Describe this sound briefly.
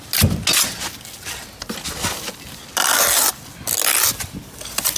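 Steel bricklaying trowel scraping wet mortar off the face of a brick course in a series of short strokes, with a few sharp taps in between.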